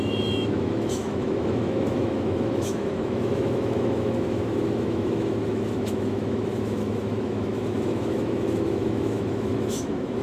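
Hino 500 truck's diesel engine running steadily, heard from inside the cab while driving on a rough dirt road. Short sharp clatters come every few seconds as the truck rides over the bumps.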